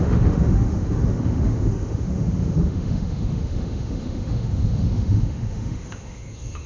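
Rolling thunder rumbling low and deep, dying away over the last two seconds, with a steady high insect drone above it.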